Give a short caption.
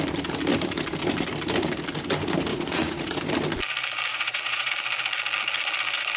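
Addi Express circular knitting machine being cranked by hand.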